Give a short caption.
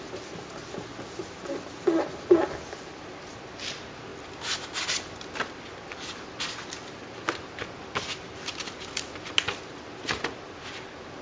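Scattered taps and rustles of pads being handled and the surface being wiped.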